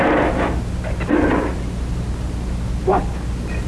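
A crash of breaking crockery and clattering metal trays dies away in the first moments. A second, smaller clatter comes about a second in, and a short vocal cry near the end.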